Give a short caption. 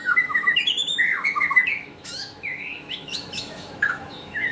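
White-rumped shama singing.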